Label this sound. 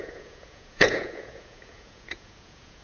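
shotgun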